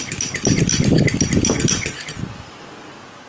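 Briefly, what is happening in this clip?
A fork whipping dalgona coffee by hand in a ceramic bowl.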